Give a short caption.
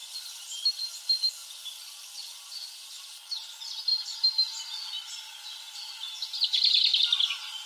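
Small songbirds calling and singing: high, thin chirps and short trills scattered throughout.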